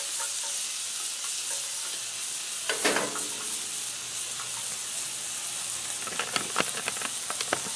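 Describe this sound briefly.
T-bone steak sizzling on a hot cast iron griddle pan, just turned onto a fresh hot part of the pan: a steady frying hiss.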